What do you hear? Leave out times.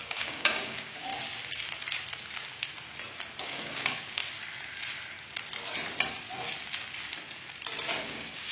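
Metal spatula stirring and scraping through crispy fried flattened rice, papad and scrambled egg in a steel wok, with repeated irregular scrapes and clicks against the pan over a steady hiss.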